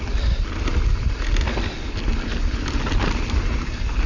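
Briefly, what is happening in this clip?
Transition Patrol carbon mountain bike running fast down a loose, dusty dirt trail: tyres rolling over dry dirt with an ongoing clatter of knocks and rattles from the bike over bumps, under heavy wind rumble on the chest-mounted camera's microphone.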